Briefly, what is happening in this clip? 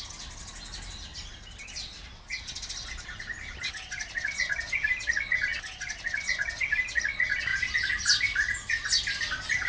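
Flock of Oriental white-eyes and sparrows calling.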